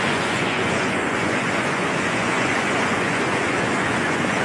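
Fast, muddy floodwater of a swollen river rushing over and around boulders, a steady, unbroken rush of water.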